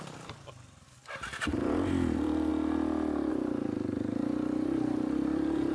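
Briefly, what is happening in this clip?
Off-road dirt bike engine running at low revs under the rider.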